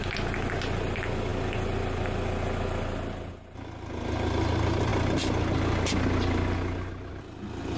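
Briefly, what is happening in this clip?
A car's engine running at idle while its tyre rolls slowly over small objects and crushes them, with crackling, popping and clicking. There are several short takes, each fading out briefly.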